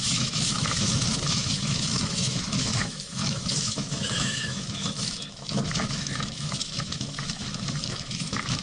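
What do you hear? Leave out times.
A bicycle being pushed over gravel railway ballast and sleepers: a continuous rumble and crunching stones, rattling through the bike-mounted camera.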